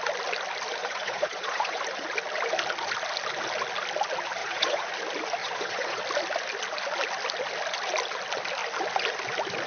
From the mountain lake called Akna Lich (alt: 3025m), a small stream is flowing.